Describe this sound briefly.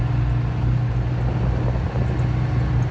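Off-road vehicle engine running steadily at low cruising speed, a constant low drone.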